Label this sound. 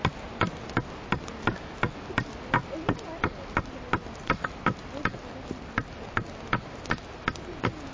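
hatchet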